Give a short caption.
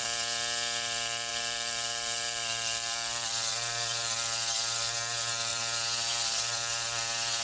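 Gilson garden tractor's 16 hp Briggs & Stratton engine running steadily under governor while the tractor pushes hard-packed dirt with its front blade, an even mechanical drone that barely changes pitch.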